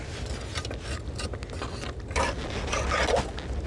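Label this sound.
crab hook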